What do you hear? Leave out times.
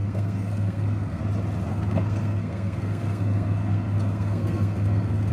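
Electric sugarcane juicing machine running, its motor giving a loud, steady low hum, with a mechanical noise above it that changes at a few points.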